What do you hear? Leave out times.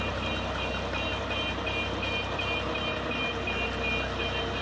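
Jelcz 315 fire engine's diesel running as it reverses, with a reversing alarm beeping rapidly and steadily.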